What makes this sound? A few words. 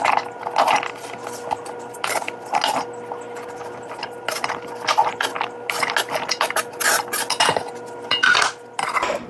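food preparation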